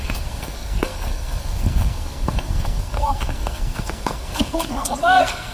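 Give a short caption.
Tennis ball struck by rackets and bouncing on a hard court during a doubles rally: a string of sharp pocks.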